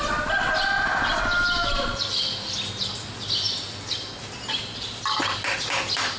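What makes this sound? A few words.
rooster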